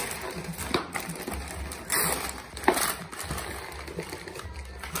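Gift wrapping paper rustling and crinkling as a present is unwrapped by hand, with a few louder crinkles about a half, one and a half and two and a half seconds in.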